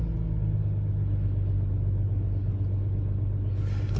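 Volkswagen Touareg TDI's 3.0-litre V6 turbodiesel idling steadily just after starting, on fresh oil after an oil change, heard from inside the cabin.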